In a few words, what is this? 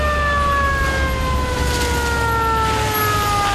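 siren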